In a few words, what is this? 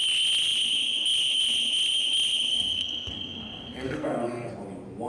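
whistle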